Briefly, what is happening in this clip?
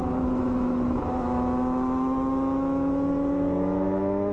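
Kawasaki ZX-6R 636 inline-four sportbike engine running at highway cruising speed, its pitch drifting slowly up and down as the throttle changes.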